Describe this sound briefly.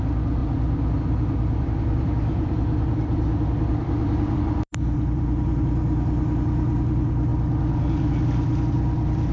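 Sport-fishing boat's engine running steadily under way, with a low, even drone.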